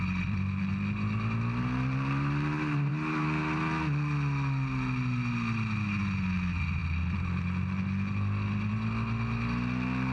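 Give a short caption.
A 190cc pit bike's single-cylinder four-stroke engine heard close up from the bike itself at full riding pace, its pitch climbing and falling in long sweeps as the rider accelerates out of corners and rolls off into them, with a few sudden drops in pitch.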